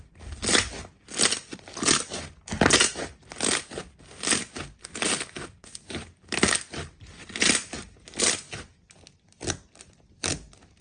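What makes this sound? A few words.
slime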